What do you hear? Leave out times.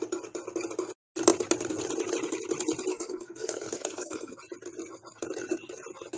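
A wire whisk beating whipped-coffee mixture (instant coffee, sugar and warm water) by hand in a glass bowl: rapid, continuous clicking and scraping against the glass.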